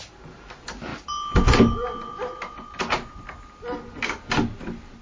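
Iron key and latch being worked in a wooden door: a series of metallic clicks and clanks, with a loud knock about one and a half seconds in and another near the end, and a thin steady high tone held for a couple of seconds.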